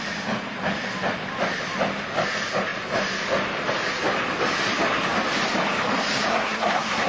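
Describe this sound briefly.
Steam locomotive pulling a train away.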